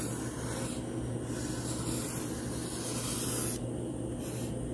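Black marker drawing on paper as a line is traced: a soft scratchy rubbing that comes and goes with the strokes, over a steady low hum.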